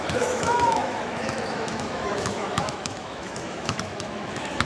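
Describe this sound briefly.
Several basketballs bouncing on an indoor court floor as players dribble and shoot, making many sharp, irregular thuds that overlap one another, over a background of voices.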